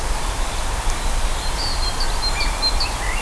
Soundscapes > Nature
Recorded 15:32 12/04/25 A saturday afternoon on a trail near the Korrö hostel. Some of the birds heard are: Mallards, seagulls, blackbirds, blue tits, great tits, robins and a wagtail. About 100m from the trail is a highway, and there’s also a river closeby but it’s not that audible. Zoom H5 recorder, track length cut otherwise unedited.